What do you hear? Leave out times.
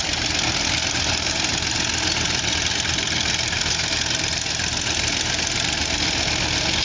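Antique crawler tractor and engine-driven elevating scraper working in dirt: engines running steadily under load.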